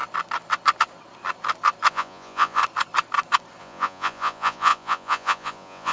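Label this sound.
oil filter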